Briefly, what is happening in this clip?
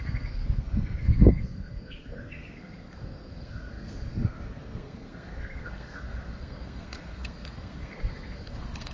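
Several birds calling around the water with short chirps and calls scattered throughout, over the low rumble of wind on the microphone.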